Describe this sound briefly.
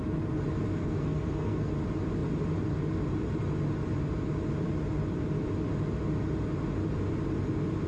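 Steady cabin drone of an Airbus A220 in flight, heard inside the cabin beside the wing: the hum of its Pratt & Whitney PW1500G geared turbofan engines and rushing airflow, a low rumble with a few steady tones over it, unchanging throughout.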